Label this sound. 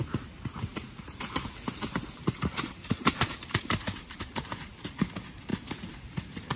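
horse hooves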